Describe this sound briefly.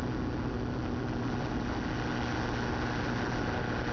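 Light aircraft's engine and propeller running steadily in flight, a constant drone with rushing air noise.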